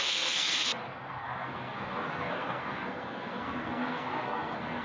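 Pieces of fish deep-frying in hot oil in a kazan, a loud even sizzling hiss that cuts off abruptly about a second in. After that, only a faint steady outdoor background remains.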